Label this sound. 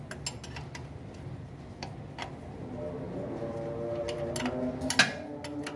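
hand tool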